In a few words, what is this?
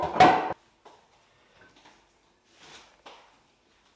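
water tap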